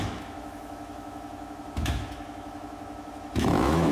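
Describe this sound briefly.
Freshly rebuilt 2004 Honda CRF250X four-stroke single-cylinder dirt bike engine, choke on, kicked over several times, each stroke a sharp thud.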